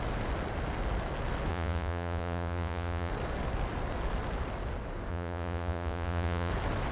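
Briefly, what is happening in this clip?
Steady, loud rushing roar of wind buffeting the onboard camera's microphone on an RC model aircraft in flight, heavy at the low end and unchanging throughout.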